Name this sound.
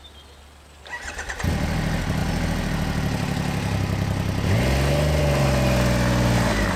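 motorcycle engine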